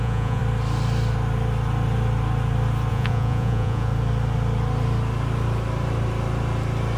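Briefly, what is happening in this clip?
Steady low machine hum with a few faint steady tones over it, unchanging in level.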